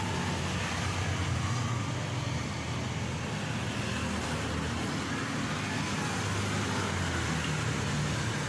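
Steady road traffic noise: a continuous low rumble under a wide hiss, with no separate distinct sounds standing out.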